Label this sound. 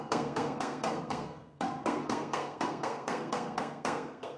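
body hammer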